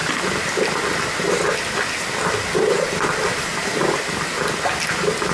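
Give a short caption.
A domestic cat eating wet food from a stainless steel bowl.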